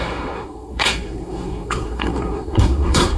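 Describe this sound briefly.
Home deep fryer being opened and emptied.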